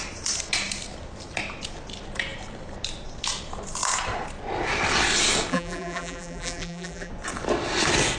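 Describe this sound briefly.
Hands tearing apart tender braised meat on the bone close to the microphone: wet tearing and squishing with many short sharp clicks, and some chewing and lip-smacking.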